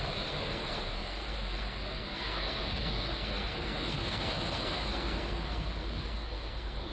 白沙村, Beigan Township - Sound of the waves
Small pier, Sound of the waves